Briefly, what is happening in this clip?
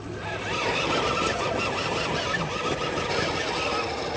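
1/10-scale RC rock crawler's electric motor and gear drivetrain whining as it crawls over the trail.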